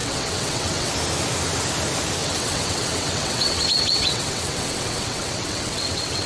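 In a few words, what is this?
songbird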